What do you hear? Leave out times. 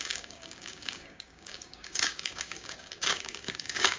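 Foil wrapper of a 2019-20 Panini Illusions basketball card pack crinkling and tearing as it is ripped open by hand.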